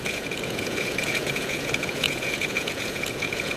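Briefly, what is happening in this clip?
Skis running and scraping over packed snow during a downhill run.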